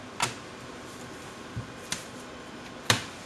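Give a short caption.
Sharp, irregular clicks and knocks as the plastic and metal bottom case of an HP 245 G8 laptop is pressed and snapped into place by hand. The laptop knocks on the desk as it is turned over.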